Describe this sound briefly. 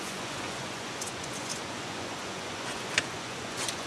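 Wood fire burning in a folding fire stand: a steady hiss with scattered sharp crackles and pops.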